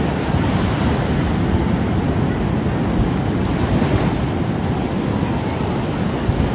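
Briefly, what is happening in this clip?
Small ocean waves washing up a sandy beach: a steady rush of surf that swells slightly now and then.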